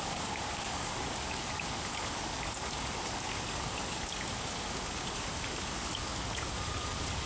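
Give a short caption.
Water trickling steadily in a shallow stream, with scattered small drips and splashes.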